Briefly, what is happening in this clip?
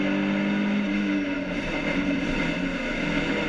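BMW 2002 racing car's four-cylinder engine at full race pace, heard from inside the cabin. Its pitch climbs through each gear and drops back at each change, several times over. The driver is short-shifting to spare an engine that is running hot.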